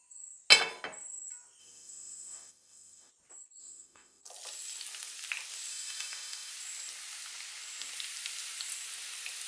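Sliced onions sizzling as they are dropped into hot oil in a nonstick frying pan, a steady hiss with small crackles starting about four seconds in. Near the start there are two sharp knocks as the pan is set on the gas stove.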